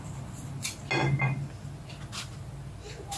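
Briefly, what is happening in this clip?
Kitchen knife cutting slices from a peeled mango over a ceramic plate: soft cuts with scattered light clicks and taps as the pieces drop and the blade touches the plate.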